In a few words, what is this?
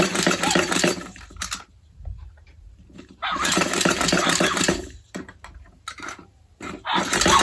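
robot dog toy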